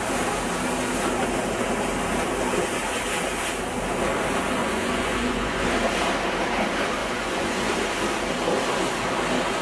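Steady rush of sea water past the hull of a moving catamaran, with a faint, even engine hum underneath.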